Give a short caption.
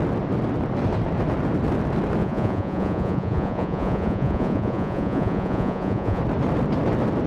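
Diesel-hauled passenger train running, heard from an open coach doorway: a steady loud rumble of wheels on the track mixed with wind on the microphone.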